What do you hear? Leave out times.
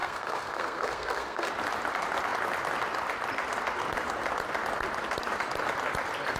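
A group of people applauding: many hands clapping steadily, with a few sharper single claps standing out.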